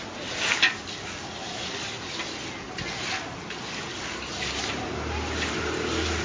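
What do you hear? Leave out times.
Hands squishing and kneading a wet, oily spice mix for mango pickle in a large steel bowl, with a few sharp clicks against the metal.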